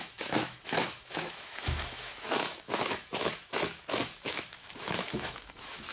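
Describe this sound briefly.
Plastic bubble wrap being pulled open and handled, crinkling and rustling in many quick, uneven bursts.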